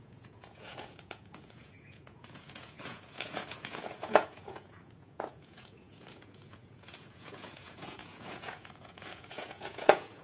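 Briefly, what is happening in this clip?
Kitchen knife sawing through the crisp fried breadcrumb crust of sausage-filled bread rolls with a crackling crunch.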